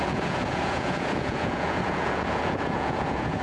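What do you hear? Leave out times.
Tenryu Hamanako Railway TH3501 diesel railcar, heard from inside the cabin, pulling away from a stop.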